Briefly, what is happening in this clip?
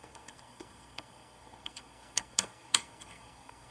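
Plastic screen bezel of an Acer Aspire V5-561P laptop being pried loose with a spudger, giving scattered clicks and snaps.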